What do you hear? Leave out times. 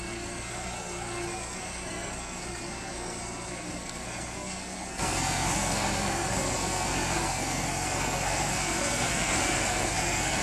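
JCB 3DX backhoe loader's diesel engine running steadily with a low throb.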